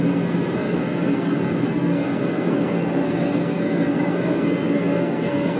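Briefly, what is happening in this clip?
Steady cabin noise inside an Airbus A320 in descent: the rush of airflow over the fuselage with the jet engines' hum and a few held tones over it.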